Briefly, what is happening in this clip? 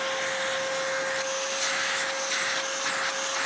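1800-watt canister vacuum cleaner switched on: its motor spins up at once to a steady high whine and runs normally after a motor and dust-bin filter repair.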